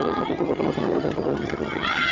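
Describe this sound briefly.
Sideline rugby spectators shouting and cheering as play runs.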